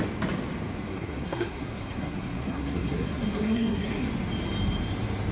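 Steady low vehicle-like rumble, growing slowly louder, with a faint thin high whine in the second half.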